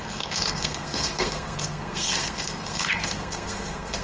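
Hands squeezing and kneading coarse salt into whole gutted tilapia in a stainless steel bowl: soft wet squelching and gritty rubbing, with a couple of firmer squeezes about one and a half seconds in and again about three seconds in. This is the salting step for pla ra, working the salt into the fish's flesh.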